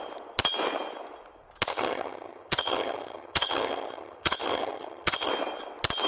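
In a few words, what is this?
pistol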